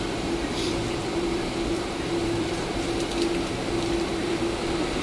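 Cabin noise inside a Boeing 747-400 rolling out on the runway after landing: a steady drone with a mid-pitched hum and deep rumble from the engines and the wheels on the runway.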